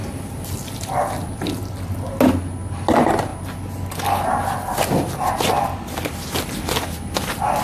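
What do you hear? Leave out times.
A small hand digging tool chopping and scraping into garden soil: irregular strikes and scrapes.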